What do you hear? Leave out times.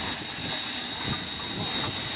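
NZR Ja class 4-8-2 steam locomotive working up a grade.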